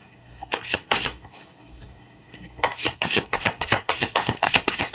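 Tarot cards being shuffled by hand. A couple of crisp card snaps come about a second in, then from about three seconds in a quick, steady run of card slaps, about seven a second.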